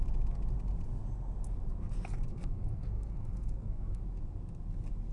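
Steady low engine and road rumble heard inside a Ford car's cabin as it drives slowly into a petrol station forecourt, with a few faint clicks.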